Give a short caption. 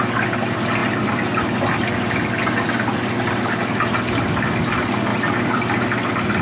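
Aquarium filter and pump running: steady trickling and splashing of circulating water over a low, even hum.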